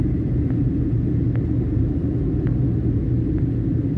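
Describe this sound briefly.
Steady low rumble inside the cabin of a Boeing 737 MAX 9 on descent: the noise of engines and airflow heard from a window seat over the wing.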